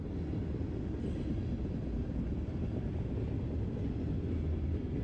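Freight train cars rolling past, a steady low rumble of wheels on the rails.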